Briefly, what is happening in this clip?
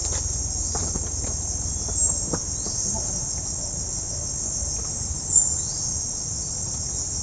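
A steady, high-pitched chorus of insects.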